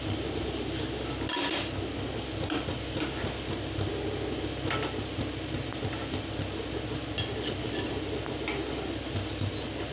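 Samosas deep-frying in hot oil with a steady sizzle, and a steel spoon clinking now and then as they are lifted out one at a time. The loudest clink comes about a second in.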